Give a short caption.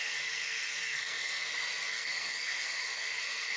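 Handheld hot-air blower running steadily, warming carbon fiber vinyl wrap on a car door handle: a rushing of air with a steady high whine, and a few faint clicks.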